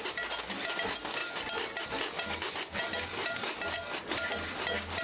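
A washboard scraped fast with a stick, its metal ribs giving a dense rattling scrape, together with a handheld cowbell struck in a quick, steady rhythm.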